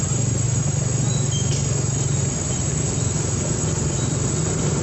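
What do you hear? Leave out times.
Steady high-pitched drone of insects, over a low rumble.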